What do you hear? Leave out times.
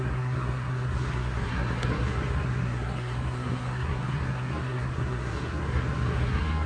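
Diesel engine of a yellow railway track tamping machine running steadily at a constant speed, a low even hum, with a few sharp metallic ticks scattered through it.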